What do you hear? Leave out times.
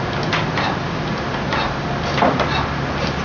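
Manual pottery kick wheel turning.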